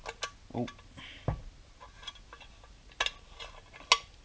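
Small metal clicks and taps as a motorcycle-style clutch release shaft and arm are handled in an aluminium ATV clutch cover, scattered and irregular, with a dull thump about one and a half seconds in.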